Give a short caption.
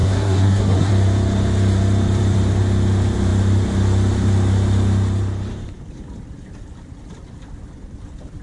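Small motorboat's engine running steadily at speed, with water rushing past the hull.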